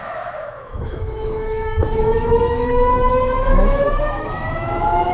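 Kyoto Municipal Subway 50 series train accelerating away from a station: the VVVF inverter and traction motors whine in several tones that dip in pitch at first, then rise steadily as the train gathers speed, over a growing low rumble from the wheels.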